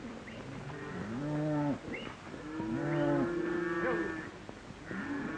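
A herd of cattle bawling as it is driven through a corral: a run of long, overlapping moos, one after another.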